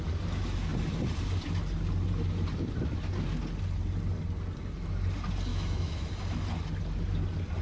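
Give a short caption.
Boat engine running at a steady pitch, under wind on the microphone and water noise.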